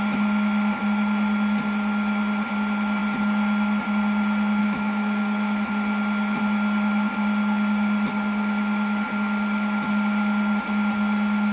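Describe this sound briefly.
Snapmaker 2.0 A150 laser engraver cutting a wooden sheet.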